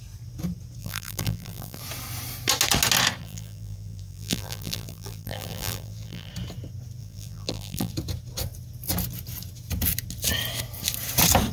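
Hand tools and parts being handled under a truck's dashboard during brake pedal removal: a quick run of loud clicks about three seconds in, then scattered small clicks and knocks, with another short cluster near the end, over a low steady hum.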